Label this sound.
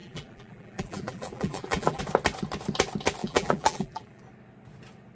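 mandoline slicer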